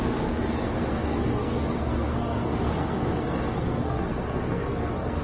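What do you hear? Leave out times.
Steady low outdoor rumble.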